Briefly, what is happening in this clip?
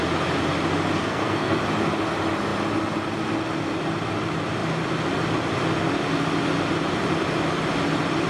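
Diesel engines of a Caterpillar 6015B mining excavator and a haul truck running steadily at an even pitch while the excavator digs and loads.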